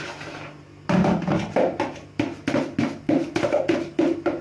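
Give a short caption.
A spatula knocking and scraping as it loads whipped cream into a piping bag: irregular sharp taps and clicks.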